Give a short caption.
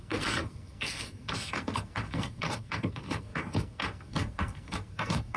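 A cat scratching and digging in a plastic litter box.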